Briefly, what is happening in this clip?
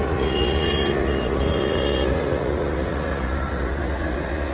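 A convoy of Piaggio Ape three-wheelers driving past, the note of their small engines growing louder as they approach.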